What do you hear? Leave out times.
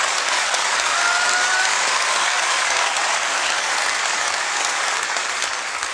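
Large audience applauding, with a couple of short rising whistles.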